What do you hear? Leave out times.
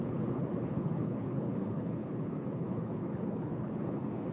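Steady road noise of a car driving at expressway speed, heard from inside the cabin: tyre and engine drone with a low steady hum.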